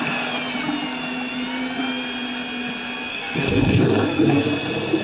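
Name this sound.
underwater ambience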